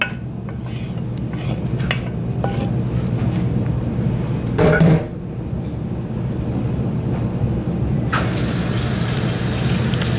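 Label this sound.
kitchen tap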